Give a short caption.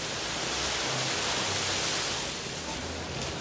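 Sea surf breaking and washing up a beach in slow swells.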